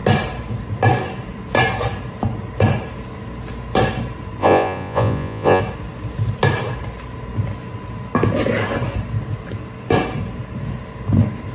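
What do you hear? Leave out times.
Perforated metal skimmer mashing boiled potatoes in a stainless steel pot.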